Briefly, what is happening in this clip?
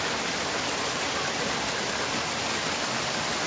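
Small mountain waterfall pouring over a rock wall and splashing into a shallow pool: a steady, even rush of falling water.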